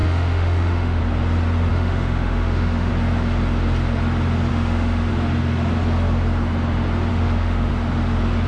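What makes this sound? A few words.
paving machine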